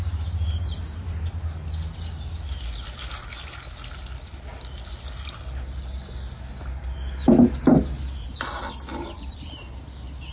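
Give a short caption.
Outdoor cooking sounds.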